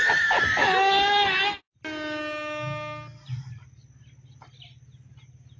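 A man laughing hysterically, loud and shrill, for about two seconds. It is followed by a steady held tone about a second long, then only faint background sound with small ticks.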